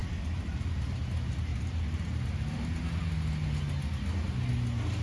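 Sport compact race car engines idling, a steady low rumble whose engine notes shift slightly in pitch now and then.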